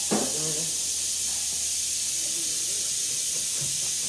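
Steady, even hiss, loudest in the treble, with a low hum beneath and a few faint voices over it.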